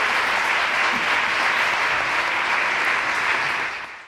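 Audience in a lecture hall applauding steadily at the close of a talk, fading out at the very end.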